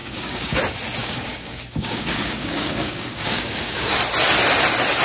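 Cardboard shipping box being opened and dug into, with clothing pulled out: a steady rustling noise with a couple of sharper crackles.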